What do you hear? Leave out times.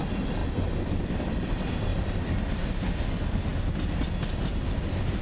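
Illinois Central freight train of covered hopper cars passing steadily: a continuous loud noise of steel wheels running on the rails, heaviest in the low end.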